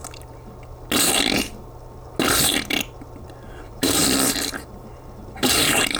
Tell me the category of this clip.
Sound effects > Human sounds and actions